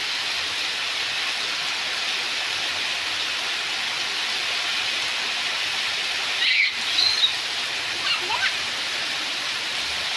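Heavy rain beating steadily on a concrete yard and roof, with runoff pouring off the roof edge and splashing onto the ground. The rain briefly drops out just before six and a half seconds in, and a few short high sounds follow it.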